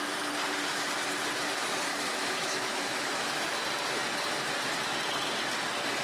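A VR electric locomotive passing at steady speed, hauling covered freight wagons. A steady hum from the locomotive fades about one and a half seconds in, leaving the even rolling noise of the wagons' wheels on the rails.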